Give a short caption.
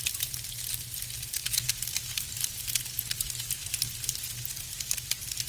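Wood fire crackling in a fireplace: a dense, steady run of small pops and snaps over a steady low rumble.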